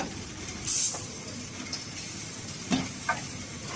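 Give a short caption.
Automatic pail-capping machine running.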